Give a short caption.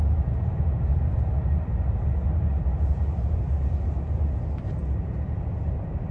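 Steady low rumble of a KTX high-speed train running, heard from inside the passenger cabin.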